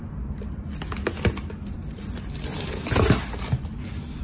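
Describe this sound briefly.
A utility knife blade scratching and slicing through plastic packing tape along the seams of a cardboard box, in irregular short strokes, with tape and cardboard tearing and crinkling.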